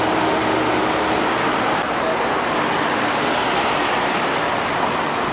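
Steady car and street traffic noise, an even wash with a faint low hum and no sudden events.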